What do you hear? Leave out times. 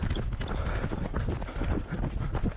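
A runner's footsteps on wet asphalt, heard from a camera worn by the runner, so every stride jolts the microphone, over a low rumble of wind on the microphone.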